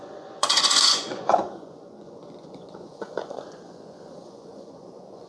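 A short metallic clatter about half a second in, then a lighter clink, as the Keurig K-Café's stainless steel milk frother jug is taken off its base and opened once frothing has finished. After that there is only a faint tick and room hiss while the frothed milk is poured.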